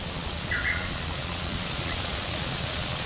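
Steady outdoor hiss of ambient noise, with one short high chirp about half a second in.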